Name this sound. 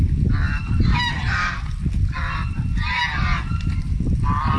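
goose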